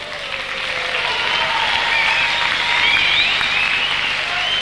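Arena audience applauding after a point, building over the first second or two and easing off toward the end, with a few high calls rising above the clapping.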